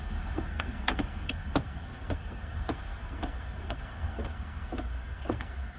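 Scattered plastic clicks and small knocks as a hose is worked off a camper's plastic water supply line fitting under a cabinet, over a steady low hum.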